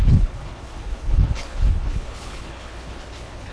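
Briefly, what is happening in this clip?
Handling noise: several short, dull, low bumps with a few faint clicks, as a plexiglass plate is set and pressed onto a cast-iron cylinder head.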